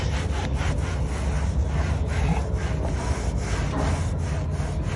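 White microfiber towel rubbing and wiping across a Toyota Tacoma's textured plastic interior door panel: a soft, irregular scuffing of cloth on plastic.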